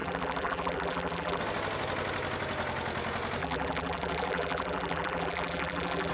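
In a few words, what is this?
tractor engine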